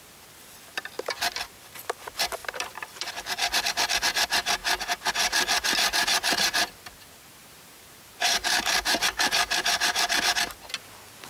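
Wooden frame saw cutting through a log in fast back-and-forth strokes. A few scattered strokes start it, then a long steady run, a short pause, and a second run of strokes that stops near the end.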